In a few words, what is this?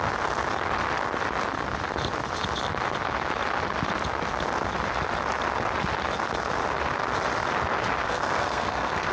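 rain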